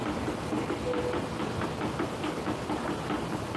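Hand-stirring a bucket of epoxy resin: a mixing stick scrapes and knocks round the bucket in a steady rhythm, about two to three knocks a second.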